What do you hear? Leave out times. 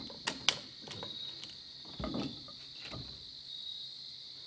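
Scattered knocks, thumps and scrapes of rotten truss timber being worked loose and handled.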